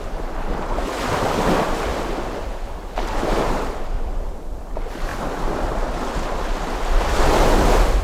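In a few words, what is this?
ocean waves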